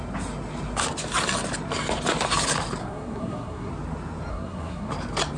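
A small paperboard box and a plastic cosmetic bottle being handled close up. Faint rustling and sharp clicks come from about a half to two and a half seconds in, then a few more sharp clicks near the end.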